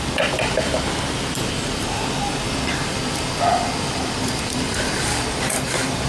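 Small steel scissors snipping a crochet cotton thread: a few light clicks from the blades about half a second in, then one sharp snip near the end.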